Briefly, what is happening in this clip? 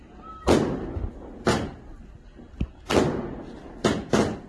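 Aerial fireworks firing in quick succession, each shot a sharp bang with a short ringing tail.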